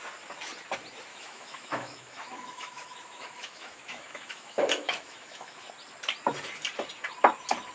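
Close-up eating sounds of people eating rice and fish by hand: chewing, lip smacks and small clicks scattered throughout, with a short rustling burst about four and a half seconds in. A thin steady tone sounds twice, about a second each time.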